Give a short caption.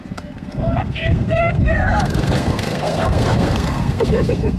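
People shouting and yelling over a continuous low rumble, with a few sharp knocks, as a small motorbike and its rider tumble over.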